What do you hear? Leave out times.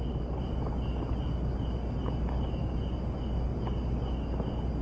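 Crickets and other night insects chirping steadily in the dark.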